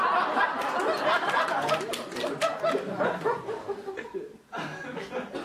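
Audience laughing, loud at first, then tailing off, with a last smaller swell near the end.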